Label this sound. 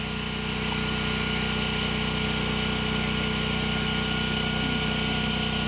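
engine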